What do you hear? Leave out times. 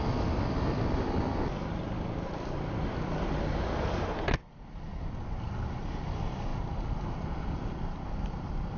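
Motorcycle riding sound heard from the rider's camera.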